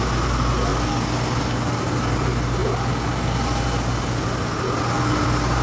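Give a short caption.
Epson SureColor V7000 UV flatbed printer running while it prints, a steady mechanical hum.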